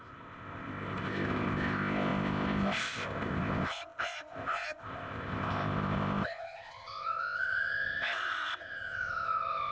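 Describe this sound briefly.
Emergency vehicle sirens from a fire engine and an ambulance driving past.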